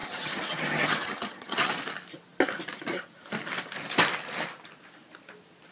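Rustling and crinkling from things being handled and grabbed close to the microphone, with two sharp knocks about two and a half and four seconds in, then quieter.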